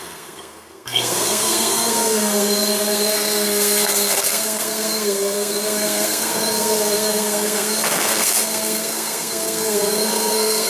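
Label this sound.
vacuum cleaner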